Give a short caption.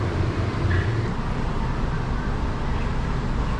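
Motorcycle engine idling steadily.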